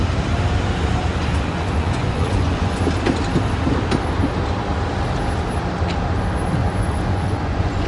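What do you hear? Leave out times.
Road vehicles driving over a railroad grade crossing, a van among them, with a steady low rumble.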